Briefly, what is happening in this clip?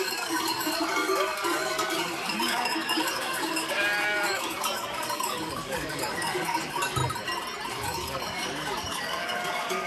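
A large flock of belled sheep: many metal sheep bells clanging and jangling continuously as the animals mill about.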